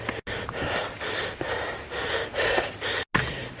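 Heavy, fast breathing of a man out of breath while climbing steep trail steps, about two breaths a second. The sound cuts out twice for an instant.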